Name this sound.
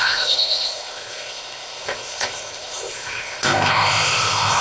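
torch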